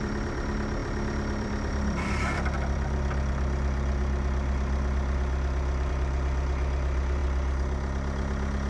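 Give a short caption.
Caterpillar 246C skid steer's diesel engine running steadily while it works its pallet forks under and lifts a stack of lumber, its pitch shifting a few times as the load and engine speed change.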